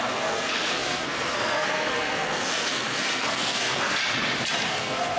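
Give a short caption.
Ice hockey play in an indoor rink: a steady rush of skates on the ice with occasional clacks of sticks and puck, and scattered short shouts from players and spectators.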